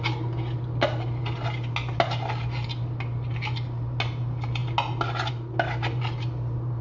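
A cooking utensil clinking, knocking and scraping irregularly against a pan as thick walnut paste is scooped into hot oil and worked around, over a steady low hum.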